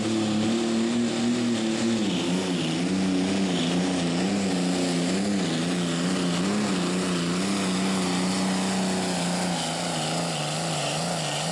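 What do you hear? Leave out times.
Super stock diesel pulling tractor's engine running hard under full load while it drags the weight sled.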